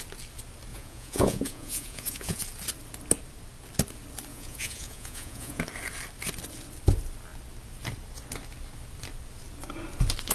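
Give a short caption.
Trading cards being handled and sorted: scattered light clicks, slides and short rustles of card stock and plastic card holders, with a few brief crinkles.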